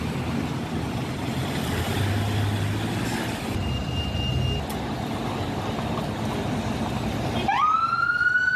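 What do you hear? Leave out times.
Fire engine siren.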